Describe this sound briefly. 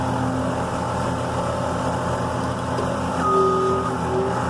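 2005 Packer 750 horizontal grinder running steadily, a continuous engine and machinery drone.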